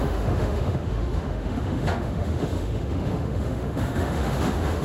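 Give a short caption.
Freight train's autorack cars and boxcars rolling past close by: a loud, steady rumble of steel wheels on rail.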